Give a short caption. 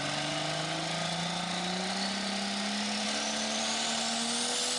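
Light limited super stock pulling tractor's turbocharged diesel engine at full throttle down the track.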